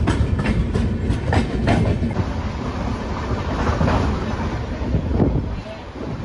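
Passenger train running along the track, its wheels clacking over the rail joints at about three clacks a second over a steady rumble.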